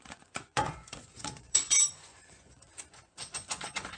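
A wrench clinking and knocking against metal front-suspension parts: a string of sharp metallic clinks, the loudest cluster about two seconds in.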